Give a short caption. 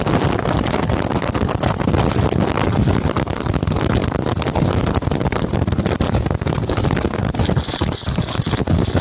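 Shielded metal arc (stick) welding with E6013 electrodes at about 130 amps.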